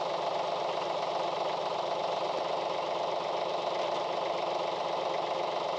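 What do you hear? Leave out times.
Branson 2515 tractor's small diesel engine running steadily, holding the boom pole's load.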